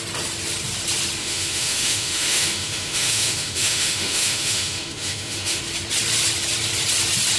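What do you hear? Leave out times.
A sheet of kitchen wrap pulled out of its box and handled, rustling and crackling.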